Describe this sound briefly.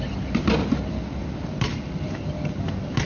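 A basketball bouncing on a hard outdoor court.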